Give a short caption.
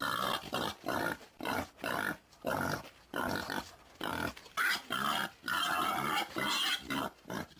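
Warthog calls: three long, drawn-out pitched calls.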